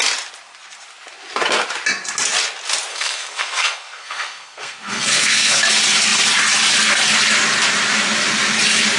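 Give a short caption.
Plastic bag crinkling and rustling in irregular bursts as a pork liver in a foam tray is handled and unwrapped.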